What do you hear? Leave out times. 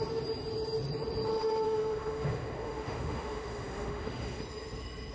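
Freight cars rolling past with a steady low rumble, their wheels giving off long, high, steady squeals that fade in and out, several pitches overlapping.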